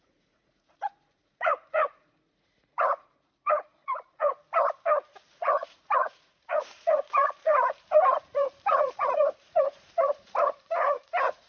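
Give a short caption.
Young beagle hounds giving tongue on a rabbit's scent trail.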